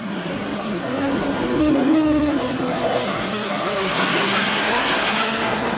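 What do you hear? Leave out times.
MLRS tracked rocket launcher's diesel engine revving as the vehicle moves.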